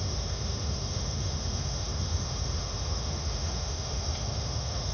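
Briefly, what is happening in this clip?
Steady chorus of insects with crickets, a continuous high shrill, over a low rumble. A few brief clicks from handling a muzzleloading shotgun stand out.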